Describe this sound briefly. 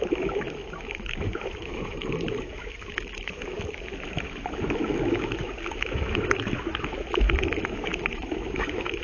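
Underwater sound picked up by a GoPro Session camera: a muffled wash of moving water with scattered crackling clicks.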